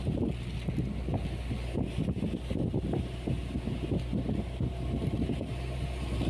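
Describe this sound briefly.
A vehicle engine running steadily, with wind buffeting the microphone in irregular low thumps.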